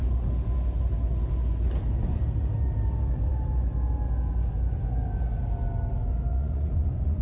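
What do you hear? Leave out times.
Volvo B7TL double-decker bus under way, its six-cylinder Volvo D7C diesel running with a steady low drone.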